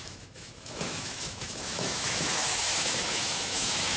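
A heavy cardboard carton scraping and rustling on a concrete floor as it is tipped and walked along, a rough hiss lasting a few seconds with a couple of knocks early on.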